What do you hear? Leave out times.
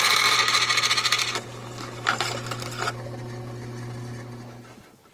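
Benchtop drill press running with a steady low motor hum while its bit drills a lanyard hole through the annealed tang of an old steel file.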